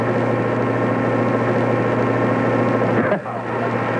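A steady low hum with a busy, murmuring texture above it, dipping briefly about three seconds in.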